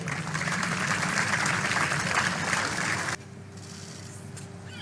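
Spectators applauding after a tennis point, a dense patter of clapping that cuts off abruptly about three seconds in. After that only quieter court ambience with a faint steady hum remains.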